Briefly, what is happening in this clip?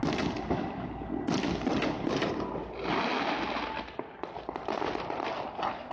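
Aerial fireworks display.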